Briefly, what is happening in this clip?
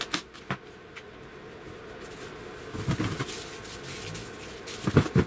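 Cling film rustling and crinkling as it is pulled from the roll and wrapped around a steel planer feed roller, with scattered light clicks and knocks as the roller is handled on the bench.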